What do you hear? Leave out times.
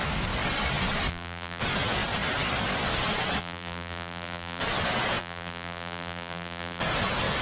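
Steady rushing hiss of heavy rain and fast-flowing floodwater.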